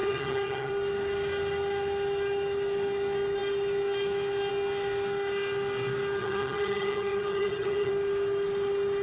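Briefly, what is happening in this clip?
Spindles of a multi-head CNC router running at speed while their engraving bits carve into MDF board: a steady, unbroken whine.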